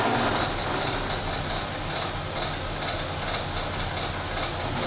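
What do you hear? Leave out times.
Red plastic screw cap being twisted off a kerosene bottle.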